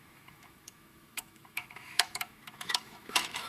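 Small sharp clicks and light scraping from hands handling a circuit board, an electrolytic capacitor and a plastic light-fixture housing. The clicks are scattered at first and turn into a denser flurry of clicks and scrapes about three seconds in.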